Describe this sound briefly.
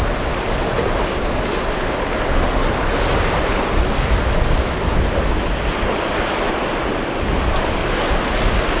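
Wind buffeting the microphone over choppy surf.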